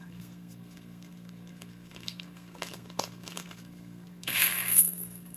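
Small clicks and clinks of jewelry being handled on a tabletop, then a louder rustling, crinkling noise about four and a half seconds in. A steady low hum runs underneath.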